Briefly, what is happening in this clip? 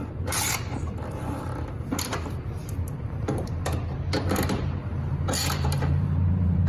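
Irregular clicks, taps and scrapes of hand work as a replacement headlight assembly is fitted and its bolts are run in with a ratchet.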